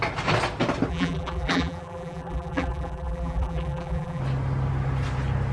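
Kitchen handling sounds: a quick run of light clicks and knocks, the sharpest about one and a half seconds in, with a few more after. Under them runs a low steady hum that grows slowly louder.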